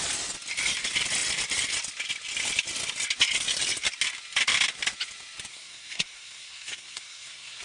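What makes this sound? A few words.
power tool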